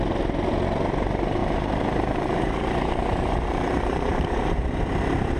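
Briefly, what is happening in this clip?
Racing kart engine heard from the driver's seat at racing speed, its pitch rising and falling repeatedly as the kart accelerates out of corners and lifts into them, over a constant low rumble of vibration and wind on the microphone.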